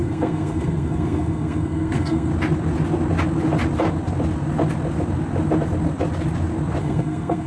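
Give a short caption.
Light clicks and taps of cloth napkins and napkin rings being handled on a table.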